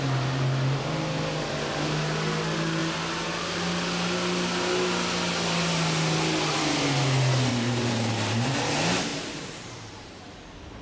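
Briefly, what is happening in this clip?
Diesel pulling-tractor engine at full power, its pitch wavering.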